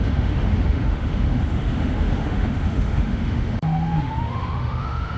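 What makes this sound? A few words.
siren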